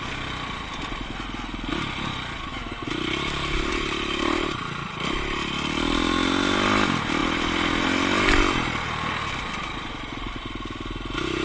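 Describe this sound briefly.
Off-road dirt bike engine, heard from the bike itself, revving up and easing off again and again as it is ridden along a rough trail, with clatter and knocks from the bike over the ground.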